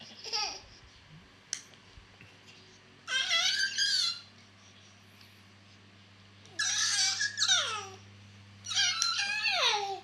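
A baby's high-pitched squealing vocalisations: four drawn-out calls, most about a second long, several sliding down in pitch at the end.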